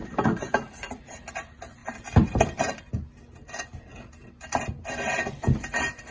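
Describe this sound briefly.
Irregular light clicks and clinks of metal parts and hand tools being handled during suspension work.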